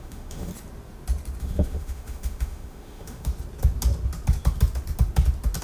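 Computer keyboard typing: a few scattered keystrokes, then a quicker run of keystrokes from about three and a half seconds in.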